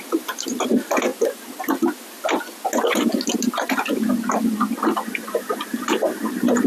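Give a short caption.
Small waves lapping against a boat hull, heard as irregular light ticks and splashes.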